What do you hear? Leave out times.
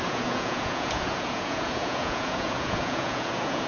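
A steady, even hiss.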